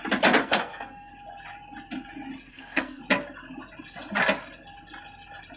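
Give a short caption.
JCB backhoe loader working earth: irregular knocks and clattering from the bucket and falling soil clods, with a hissing noise underneath.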